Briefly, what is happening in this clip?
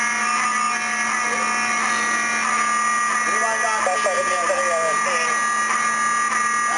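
Apartment building fire alarm sounding without a break, a steady tone at constant level, set off by smoke from cooking left on the stove. People talk over it.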